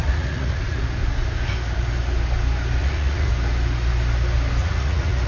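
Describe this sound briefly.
Inside a Yongin EverLine light-rail car (Bombardier ART 200) running along the track: a steady, heavy low rumble of the running gear.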